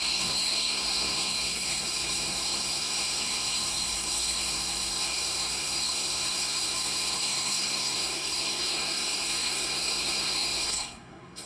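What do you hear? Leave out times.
Small electric motor of a 1/14-scale RC tipper trailer's telescopic lift ram whining steadily while the dump bed is raised.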